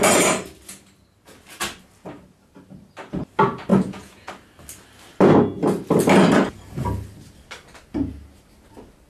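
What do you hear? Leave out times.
A wood chisel is struck again and again to chop a notch out of a softwood beam, the blade knocking into the wood and splitting off chips.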